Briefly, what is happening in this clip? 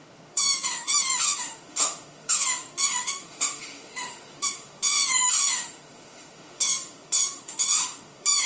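Squeaker in a plush octopus dog toy squeaking over and over as a goldendoodle puppy chews and shakes it: short, high squeaks in irregular clusters, often two or three in quick succession, with a few brief pauses.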